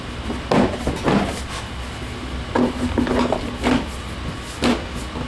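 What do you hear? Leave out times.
Hard plastic side panel of a Ski-Doo snowmobile knocking and clacking against the machine as it is fitted back on and pressed into place. About ten sharp knocks come at uneven intervals.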